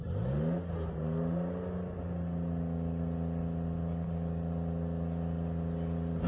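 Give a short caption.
Toyota MR2 rally car's engine blipping its revs.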